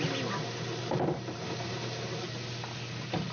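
Kitchen tap running steadily into a sink while dishes are scrubbed, with a short knock of a dish a little over half a second in.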